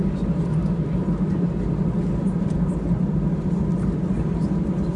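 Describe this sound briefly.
Airbus A320 cabin noise during taxi: the engines at low taxi power give a steady low hum with a few steady tones over it, unchanging throughout.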